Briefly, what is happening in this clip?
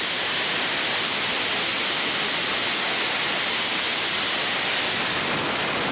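Wind rushing over a camera microphone in wingsuit freefall: a loud, steady rush of air.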